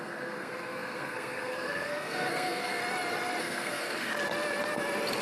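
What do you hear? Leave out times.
Electric drive motor and gearbox of an Axial SCX6 1/6-scale RC rock crawler whining under load as it climbs rock, the whine stepping up in pitch and growing louder.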